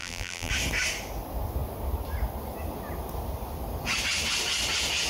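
Magpies chattering in harsh rattling bursts, one short run at the start and a longer one from about two-thirds of the way through: alarm calls from birds agitated over a nest nearby.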